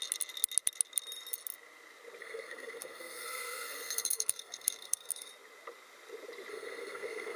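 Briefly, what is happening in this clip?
Scuba diver breathing through a regulator underwater.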